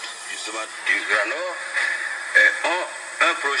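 Speech from an old recorded television debate, played back through a phone's speaker, with a steady hiss underneath.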